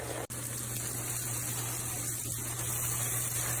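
Grated onion frying in vegetable oil in a pan: a steady sizzle over a low steady hum, broken by a brief dropout about half a second in.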